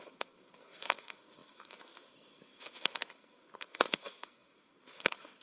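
Footsteps through dry forest-floor litter, with dry twigs and fallen branches snapping and crackling underfoot at each step, about one step a second. The loudest cluster of snaps comes about four seconds in.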